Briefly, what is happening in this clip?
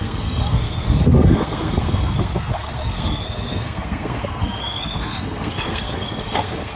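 Steady low engine rumble of fire apparatus running at a fire scene, with background voices.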